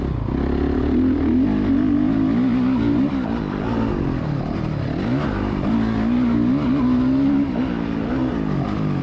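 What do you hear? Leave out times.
Onboard sound of a 2019 Honda CRF450 dirt bike's single-cylinder four-stroke engine at racing speed on a motocross track, revving up and down with short drops in pitch as the rider shifts and shuts the throttle.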